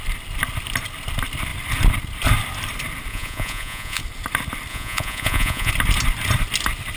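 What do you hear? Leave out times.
Mountain bike descending a rough dirt downhill trail at speed: tyres rolling on dirt, the chain and bike rattling over bumps, and wind on the microphone.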